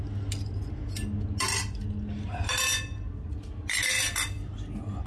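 Metal spoon and plates clinking and clattering as dishes are handled at a food spread, with three louder ringing clinks about one and a half, two and a half and three and a half seconds in, over a low steady hum.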